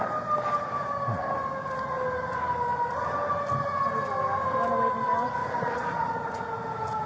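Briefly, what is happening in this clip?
Emergency vehicle siren approaching.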